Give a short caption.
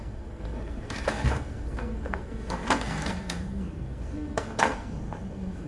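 Irregular clicks and knocks from a baby walker's plastic toy tray as a baby bats at its beads and buttons.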